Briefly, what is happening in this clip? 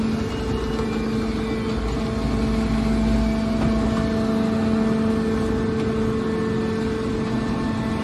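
Hydraulic power unit of an industrial scrap metal baler running with a steady hum.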